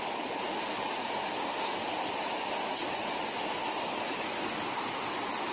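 Steady rushing of a waterfall, an even hiss of falling water heard from the steep trail above it.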